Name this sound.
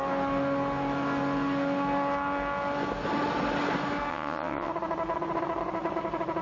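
car engine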